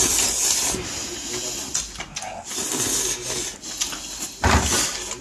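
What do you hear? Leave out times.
A man slurping ramen noodles from a bowl and chewing, in several separate noisy slurps.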